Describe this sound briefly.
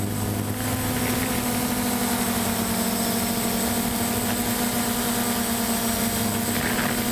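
Quadcopter motors and propellers whirring steadily, heard from the camera on the drone itself, the pitch stepping up or down a few times as the drone changes speed.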